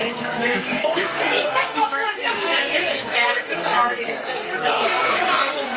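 Many people talking at once: loud, overlapping chatter of voices in a crowded room.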